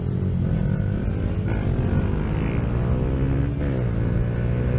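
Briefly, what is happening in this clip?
KTM RC125's single-cylinder four-stroke engine revving up and dropping back again and again as the motorcycle accelerates and shifts gears.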